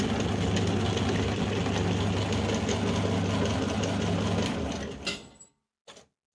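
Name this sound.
meat grinder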